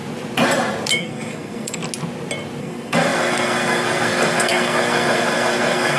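Clicks and knocks as the Neway drive is fitted to the valve-seat cutter. About two and a half seconds in, the drive motor starts and runs steadily, turning the carbide cutter head on the valve seat under light pressure at the start of the cut.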